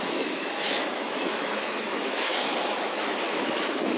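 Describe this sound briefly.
A long intermodal freight train of trailers and containers on flatcars rolling past, its steel wheels on the rails making a steady rumble.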